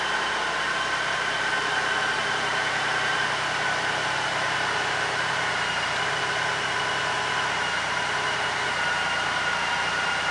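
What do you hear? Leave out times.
Honda Gold Wing GL1800's flat-six engine idling steadily, with a steady high whine over the low running note that sinks slightly in pitch.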